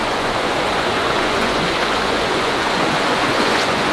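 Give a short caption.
Shallow, rocky river flowing over stones: a steady rush of water.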